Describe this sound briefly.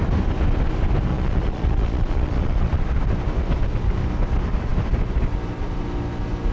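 Hyosung 250cc motorcycle running at highway cruising speed, a steady engine and road rumble with heavy wind buffeting on the bike-mounted camera's microphone. The engine note shifts a little a few times.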